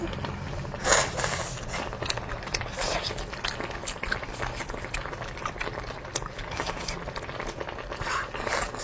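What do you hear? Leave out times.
Close-up mouth sounds of eating lobster meat dipped in sauce: steady chewing with many small wet clicks and smacks.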